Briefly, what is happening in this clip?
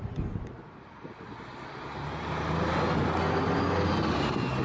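A city transit bus drives past at close range.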